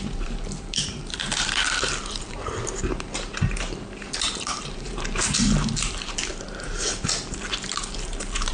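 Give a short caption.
Close-up mouth sounds of eating duck curry by hand: wet chewing, lip smacks and biting in an irregular stream of short clicks, with a few louder bites or crunches along the way.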